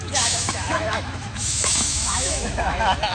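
Outdoor badminton rally: a racket strikes the shuttlecock sharply a little over one and a half seconds in, with a lighter hit about half a second in, and shoes scrape on the paved court between the hits. Players' voices join in during the second half.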